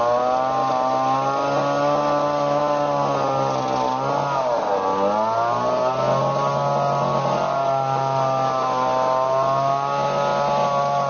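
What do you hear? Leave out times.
Petrol hedge trimmer's small engine running at high revs, its pitch rising and dipping again and again as the blades cut through hedge branches.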